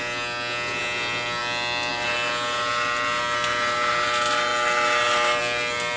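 Cheap electric dog clippers running with a steady buzz while trimming body hair.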